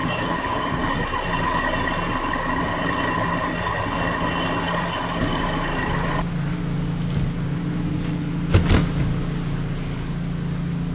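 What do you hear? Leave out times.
Vertical milling machine running.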